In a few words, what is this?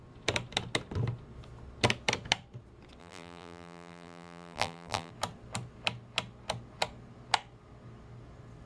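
rotary switch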